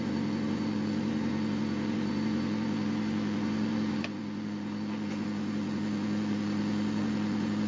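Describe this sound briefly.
2003 Honda Civic's 1.7-litre four-cylinder engine cold-starting.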